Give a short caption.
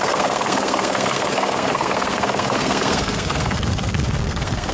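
Helicopter noise heard from aboard the helicopter: a loud, steady engine and rotor din.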